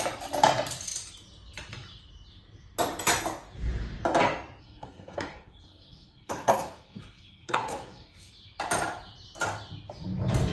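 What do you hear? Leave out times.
Metal cutlery clinking as spoons and forks are dropped one by one into a plastic cutlery tray in an open kitchen drawer: a long run of short, sharp, irregular clinks.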